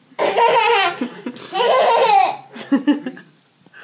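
A young child laughing in two long bursts of about a second each, then a few shorter giggles.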